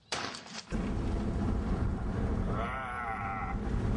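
A sudden loud clatter of sharp clicks, then heavy low wind rumble buffeting the microphone. About three seconds in comes a wavering, bleat-like cry with a quavering pitch.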